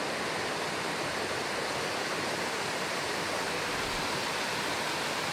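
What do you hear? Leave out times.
Small forest creek cascading over rocks and logs, a steady rush of water.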